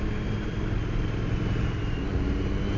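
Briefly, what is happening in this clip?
Motorcycle engine running on the move, its pitch rising and falling as it accelerates and eases off through the gears.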